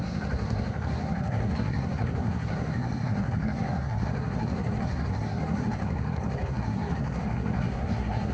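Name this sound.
vehicle engine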